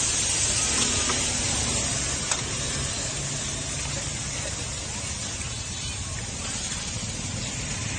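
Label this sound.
wok sizzle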